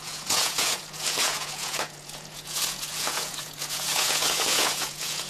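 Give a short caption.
Tissue paper being unwrapped and crinkled by hand.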